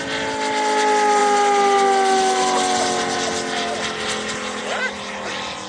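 A large-scale RC P-47's 250cc Moki five-cylinder radial engine and four-bladed propeller flying past: a steady many-toned drone that swells, is loudest about two seconds in, and slowly falls in pitch as the plane goes by, then fades.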